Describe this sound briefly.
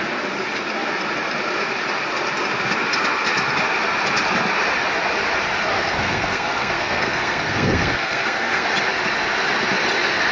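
Ride-on 7.25-inch gauge miniature steam train running, heard from a passenger coach: a steady rolling clatter of wheels on rail.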